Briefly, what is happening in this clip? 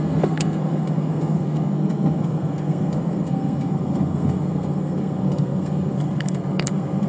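Steady drone of a car's engine and road noise, heard from inside the cabin.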